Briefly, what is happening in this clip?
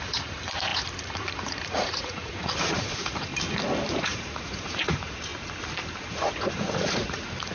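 German Shepherd puppies eating from a stainless steel bowl: faint chewing and crunching with scattered small clicks and taps.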